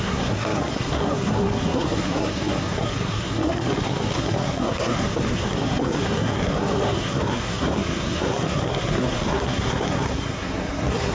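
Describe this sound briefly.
Motorcycle engine running steadily, with a continuous low mechanical noise.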